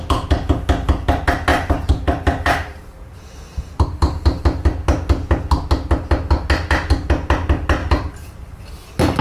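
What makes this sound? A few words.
hammer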